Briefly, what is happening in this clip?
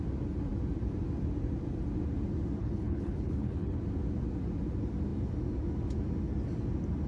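Steady in-flight cabin noise of an Airbus A320-214, a dense low rumble of airflow and CFM56 engine drone heard from a window seat inside the cabin, with faint steady tones above it and no sudden events.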